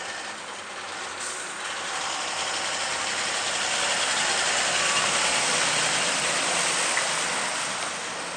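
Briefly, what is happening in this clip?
Ashok Leyland Captain 230 hp diesel tanker truck struggling up a steep hairpin climb. Its engine and tyre noise grow louder as it comes close and passes.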